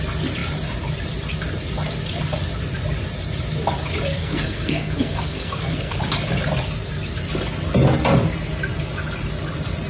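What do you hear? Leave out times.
Kitchen tap running into a sink as whole fish are rinsed clean by hand, with scattered small knocks and splashes.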